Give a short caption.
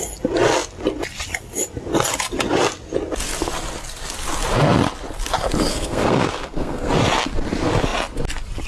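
Crushed ice and soft freezer-frost ice being bitten and chewed close to the microphone: a steady run of crunches, one after another.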